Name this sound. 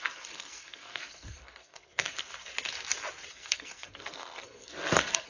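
gym chalk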